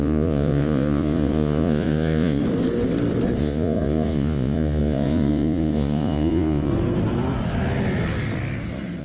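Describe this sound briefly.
A field of off-road dirt bikes revving at a race start.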